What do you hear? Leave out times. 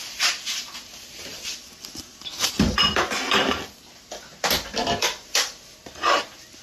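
Kitchen clatter of dishes and a blender jar being handled on a counter: scattered clicks and knocks.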